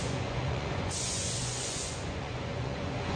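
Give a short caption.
Gravity-feed paint spray gun hissing as coats go on in passes.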